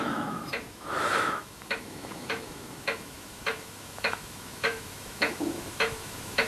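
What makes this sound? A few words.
ticking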